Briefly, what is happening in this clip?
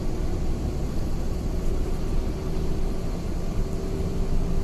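Moving city bus heard from inside the passenger cabin: a steady low rumble of engine and road noise, with a faint whine that slowly rises in pitch.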